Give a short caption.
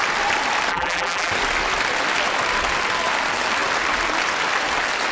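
A large theatre audience and the cast on stage applauding, a long, steady ovation of many hands clapping that eases only slightly.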